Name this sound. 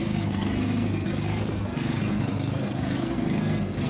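lawn mower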